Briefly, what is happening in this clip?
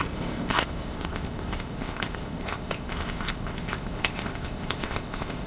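Close-miked chewing and biting of soft braised pork belly: a run of wet mouth clicks and smacks.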